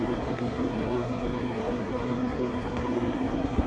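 A machine running steadily: a constant hum over a rushing noise, starting suddenly and stopping just before the end.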